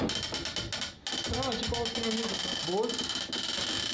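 Hand-cranked winding of an old mechanical tower clock: rapid ratchet-and-pawl clicking from the weight drum as it is turned. There is a short break just after a second in, then the clicking goes on.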